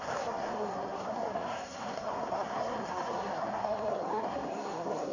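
Propane-fired melting furnace running, its burner a loud, steady rush of burning gas.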